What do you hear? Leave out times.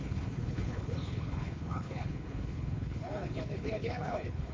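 Voices talking in snatches over a steady low rumble of outdoor street noise.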